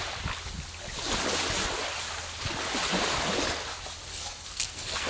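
Surf washing in on a beach, swelling and fading in slow surges, with wind rumbling on the microphone.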